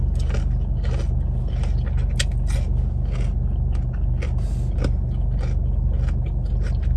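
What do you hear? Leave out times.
Close-up mouth sounds of someone biting into and chewing a fried breaded sandwich: many short, irregular clicks and wet smacks. Underneath is the steady low hum of the car's engine idling.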